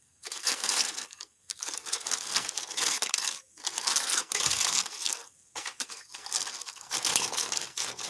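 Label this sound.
papad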